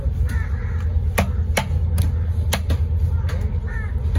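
Heavy fish-cutting knife chopping trevally into chunks on a wooden log block: several sharp knocks at uneven intervals, the loudest in the middle. Crows caw briefly twice in between.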